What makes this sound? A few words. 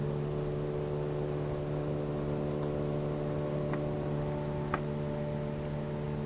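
hum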